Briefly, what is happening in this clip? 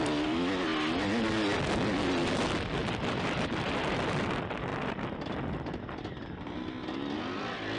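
Husqvarna dirt bike engine heard from on board, revving up in repeated rising sweeps as it accelerates and dropping back between them.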